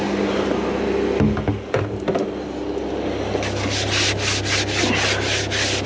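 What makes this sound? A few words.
scrubbing brush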